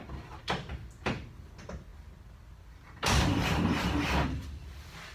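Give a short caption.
Light clicks and knocks of hand work in an old pickup's engine bay.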